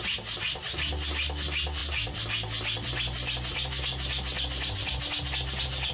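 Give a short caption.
Homemade triple-expansion steam engine running, its exhaust giving a rhythmic hissing chuff.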